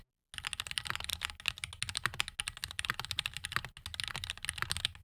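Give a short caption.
Typing on a stock Keychron Q1 Knob, an aluminium-case, gasket-mounted mechanical keyboard with linear Gateron Red switches and ABS keycaps: a dense, continuous run of keystroke clacks, broken by a few brief silent gaps.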